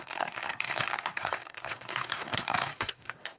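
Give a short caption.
Stiff clear plastic blister packaging being cracked and pried open by hand.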